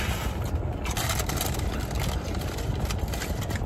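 Close-up chewing of French fries and crinkling of a paper food wrapper, many short crackles for the first three seconds or so, over a steady low rumble inside a car.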